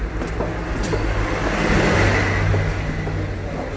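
A vehicle passing by: a rushing sound that swells to its loudest about halfway through, then fades, over a steady low hum.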